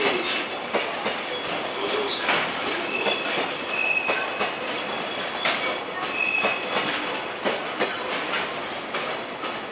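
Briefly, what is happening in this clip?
Container freight wagons rolling slowly past, their wheels clattering and knocking over rail joints and points, with a few short high-pitched wheel squeals.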